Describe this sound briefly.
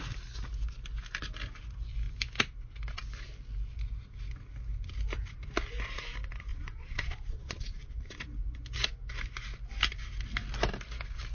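Irregular crinkling and crackling of vinyl decal backing paper and transfer tape being handled and peeled off, with hands rubbing the sheet down onto a wooden sign, over a steady low hum.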